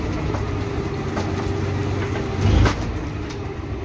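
Tractor engine running while its tipping trolley dumps a load of soil and stones, the dirt sliding and tumbling out of the raised bed. A louder rush of falling soil comes about two and a half seconds in.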